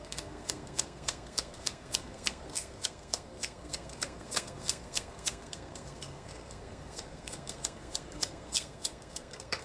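A deck of tarot-style reading cards being shuffled by hand: a steady run of light, quick card clicks and flicks, several a second.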